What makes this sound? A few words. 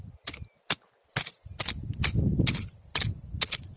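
hoe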